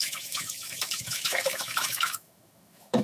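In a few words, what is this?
pouring liquid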